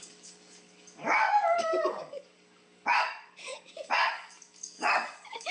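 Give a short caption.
Small dog barking: a series of short yaps spread through.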